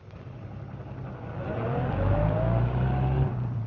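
A 1930s taxicab's engine running, growing louder and rising in pitch as the cab accelerates, then cutting off abruptly near the end.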